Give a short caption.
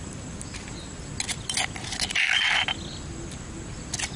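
Metal spoon clicking and scraping against a stone mortar while stirring a wet paste of chopped chilies and tomato.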